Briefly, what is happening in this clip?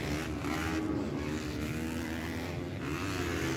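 250cc four-stroke motocross bike engines racing, revving hard with their pitch rising and falling as the bikes take a jump.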